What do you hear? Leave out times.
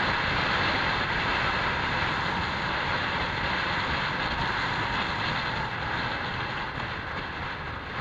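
Honda PCX scooter under way.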